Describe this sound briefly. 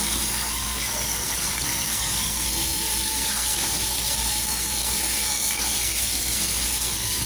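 Pull-down kitchen faucet spray running steadily, the water splashing over a wet cat's fur and into a stainless steel sink as the cat is rinsed during its bath.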